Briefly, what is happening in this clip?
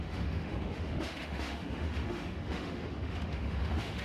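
Ballast train's wagons rolling along, wheels clattering over rail joints amid a constant heavy rumble.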